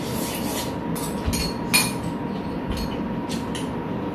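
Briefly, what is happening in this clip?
Metal spoons and chopsticks clinking and scraping against stainless steel bowls while eating.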